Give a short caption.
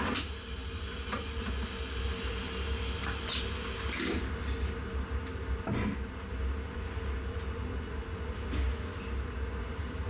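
Inside an electric intercity train's driver's cab.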